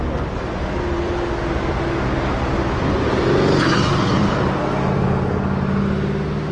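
Mercedes-AMG GT R's twin-turbo V8 running as the car pulls away at low speed, getting louder about three and a half seconds in as it passes close by.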